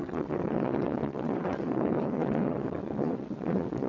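Wind buffeting an outdoor camera microphone, a steady rumbling rush that rises and falls in strength, with a few faint ticks.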